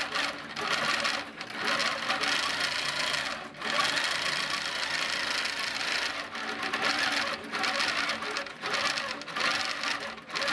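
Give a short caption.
Handi Quilter Infinity longarm quilting machine stitching continuously, the needle running rapidly through the quilt layers. The stitching sound dips briefly many times as the machine travels the pattern.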